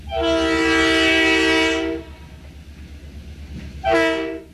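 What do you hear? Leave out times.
Diesel road-switcher locomotive's air horn sounding the grade-crossing signal.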